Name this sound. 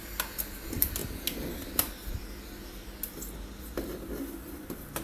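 plug and socket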